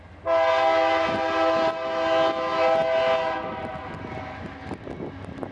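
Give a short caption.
BNSF diesel freight locomotive sounding its multi-chime air horn as it approaches.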